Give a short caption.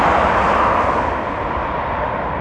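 Airbus A330 twin-engine jet airliner on its take-off roll.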